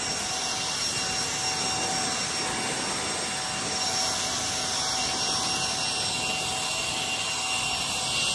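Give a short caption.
Dewalt 60V Flexvolt brushless handheld leaf blower running: a steady rush of air with a thin electric whine.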